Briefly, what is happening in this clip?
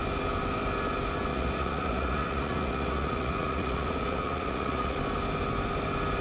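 Steady traffic and road noise picked up by a camera mounted on the outside of a car.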